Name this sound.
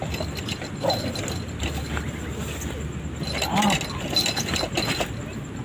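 quail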